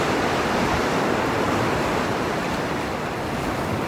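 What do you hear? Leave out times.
Steady rush of sea waves washing onto a rocky shore, mixed with wind on the microphone.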